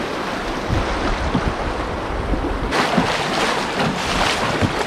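River water rushing and splashing, with wind buffeting the microphone. Short splashes come more often from about three seconds in.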